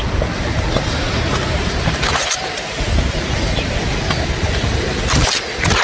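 Leaves and twigs brushing against a handheld camera's microphone: a brief rustle about two seconds in, then louder rustles near the end, over a steady low rumble.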